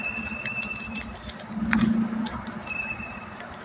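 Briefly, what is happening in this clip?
Slow, crowded city traffic heard from a moving vehicle: engines hum steadily.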